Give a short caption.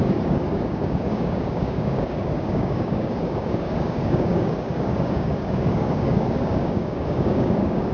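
Steady rush of road and wind noise from a car driving along, an even roar with no distinct engine note or events.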